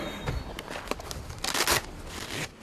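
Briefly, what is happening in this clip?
Shotgun shells being handled in a fabric shell holder and loaded into a pump-action shotgun: a few rustling bursts.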